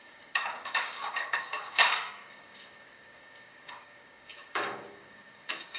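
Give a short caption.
Metal pipe fittings of a dielectric union clinking and knocking as they are handled and fitted.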